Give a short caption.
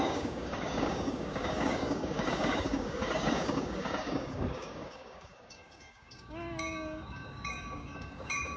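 Passenger train cars rumbling past on the rails.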